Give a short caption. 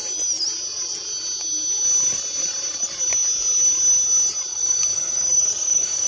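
The electric motor and gearbox of a 1/10-scale RC rock crawler, giving a high whine.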